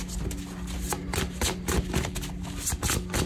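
A deck of tarot cards being shuffled by hand: a run of irregular, quick card snaps over a faint steady low hum.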